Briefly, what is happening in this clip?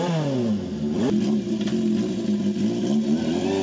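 Honda CB400Four's air-cooled inline-four through a short aftermarket exhaust, its revs climbing and dropping again and again.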